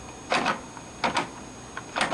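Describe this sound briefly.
A series of sharp plastic clicks, some fifteen at uneven spacing and often in quick pairs, from the power button of an IBM 14P CRT monitor being pressed and released again and again.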